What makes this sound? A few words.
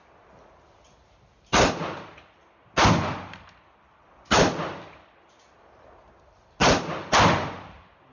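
rifle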